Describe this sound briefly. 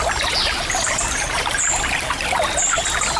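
Water trickling and babbling steadily, like a small stream, with short high-pitched chirps scattered throughout.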